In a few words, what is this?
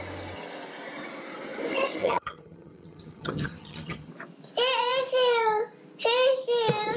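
child voice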